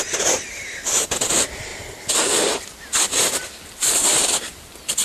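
Footsteps crunching through patchy snow and dry matted grass, a crunch every second or so.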